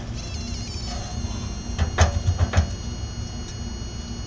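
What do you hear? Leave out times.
A few sharp metallic clicks as a wrench is worked on the bolts in the steel base of an old Craftsman radial saw, over a steady low hum.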